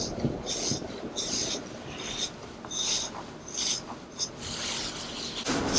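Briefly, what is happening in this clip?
EQUIGROOMER de-shedding brush raking through a British Shorthair cat's dense coat, a soft rasping scratch with each stroke as loose undercoat comes out.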